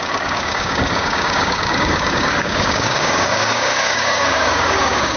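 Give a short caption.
The air-cooled V4 engine of a 1975 LuAZ off-roader running.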